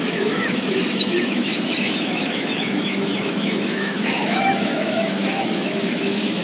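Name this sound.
bird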